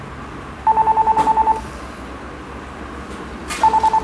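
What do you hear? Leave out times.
Mobile phone ringing.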